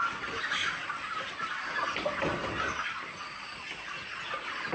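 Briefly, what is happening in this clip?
A flock of chickens clucking while they forage, in scattered short calls.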